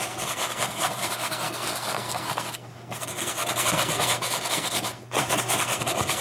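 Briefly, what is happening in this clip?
Paintbrush bristles scrubbing oil paint into canvas in small circular strokes: a continuous scratchy rasp, broken several times by brief pauses as the brush lifts.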